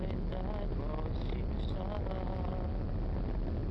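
Steady loud rumble of a ship under way: its engines and the churning wake at the stern. Faint voices show in the first couple of seconds.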